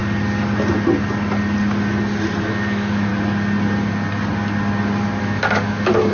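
A steady, even machine hum from unseen equipment. A few short knocks and clatters come about half a second in and near the end.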